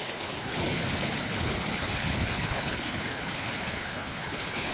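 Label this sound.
ocean surf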